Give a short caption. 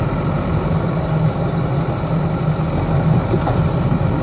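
Diesel engines running steadily: a Powertrac 445 tractor standing at idle beside a JCB backhoe loader that is swinging its bucket to load soil into the tractor's trolley.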